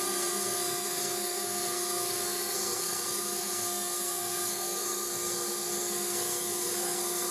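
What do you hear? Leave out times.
Homebuilt MechMate CNC router cutting quarter-inch MDF: the spindle runs with a steady whine over the drone of the vacuum hold-down system.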